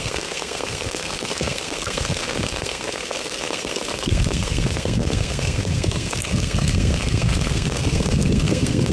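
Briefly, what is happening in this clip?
Steady rain falling on a wet asphalt path and puddles covered in fallen leaves, a dense patter of individual drops. A low rumble swells and fades several times underneath.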